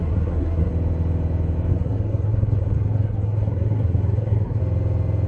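Kubota BX25D's three-cylinder diesel engine running steadily at raised throttle, brought up to about 540 PTO rpm to drive the rear three-point snow blower. Its low hum shifts slightly about half a second in, then holds steady.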